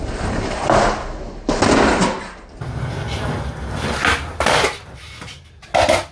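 Skateboard on a concrete floor during heelflip attempts: several sharp clacks and thuds of the deck and wheels popping and landing, the loudest about one and a half seconds in and a sharp one near the end, with wheels rolling in between.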